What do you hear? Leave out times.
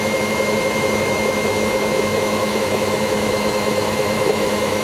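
KitchenAid Heavy Duty stand mixer running at speed, its wire whisk beating meringue in a steel bowl, with a steady motor whine.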